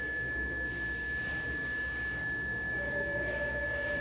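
A steady high-pitched whine holding one pitch throughout, over a low hum; no speech.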